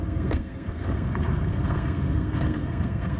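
Pickup truck engine idling, a steady low rumble, with a sharp click about half a second in.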